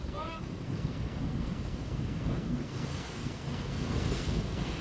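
Sportfishing boat's engines running with water churning and splashing at the stern, and wind buffeting the microphone; spray hiss picks up about three seconds in.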